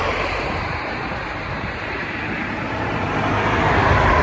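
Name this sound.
wind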